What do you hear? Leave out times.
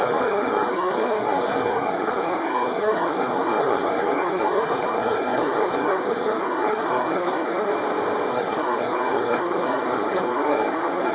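Raffia tape extrusion line and its factory machinery running: a steady mechanical drone of motors and drives, a loud even noise with several constant hum tones that does not change.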